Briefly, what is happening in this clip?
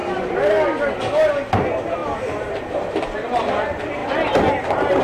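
Background voices chattering in a bowling alley, with bowling balls and pins knocking and clattering.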